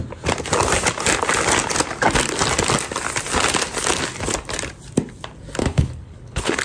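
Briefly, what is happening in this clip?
Brown paper packaging crinkling and rustling as it is handled and pulled apart while a package is unpacked, with irregular sharp crackles throughout.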